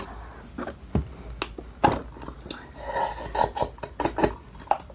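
Someone taking a drink: scattered clicks and knocks as the drink container is handled, then a run of short gulps from about three seconds in.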